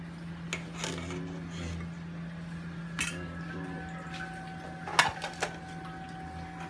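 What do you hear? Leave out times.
A metal utensil clinking against a cooking pot a few times.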